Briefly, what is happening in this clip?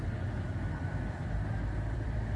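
Tram running on rails, heard from inside.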